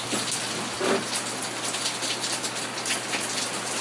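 Rain pattering steadily, with water dripping and splashing off the edge of a roof gutter in many separate drops and a heavier splat about a second in.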